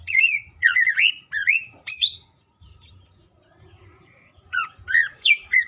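Caged male leafbird (cucak ijo) singing loud runs of quick swooping, sliding whistled notes, in two bursts: one near the start and another from about four and a half seconds in.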